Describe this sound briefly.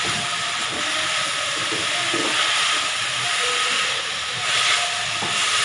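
Shredded vegetables sizzling with a steady hiss in an aluminium kadai while a wooden spatula stirs and tosses them, with scattered scrapes and knocks of the spatula against the pan.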